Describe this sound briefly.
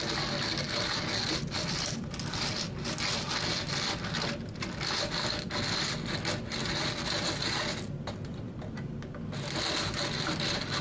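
A hand-cranked 3D-printed plastic ball screw running: the steel balls click and rattle as they roll through the plastic nut's recirculating channel, a continuous crackling clatter.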